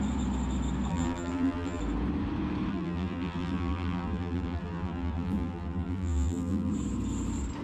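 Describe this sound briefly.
Pavement modified race car's V8 engine running at a lumpy idle, with a couple of short rises in revs as the car pulls away.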